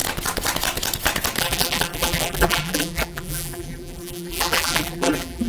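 A deck of Lenormand cards being shuffled by hand: a quick, even run of card clicks about five a second that stops about three seconds in. A few scattered card taps follow near the end as a card is drawn and laid down.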